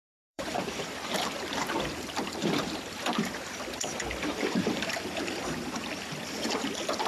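Silence for under a second, then wind and water wash on the deck of a small fishing boat at sea, with a few scattered light clicks and knocks, one sharper than the rest about three and a half seconds in.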